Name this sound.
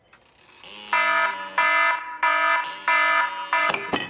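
phone alarm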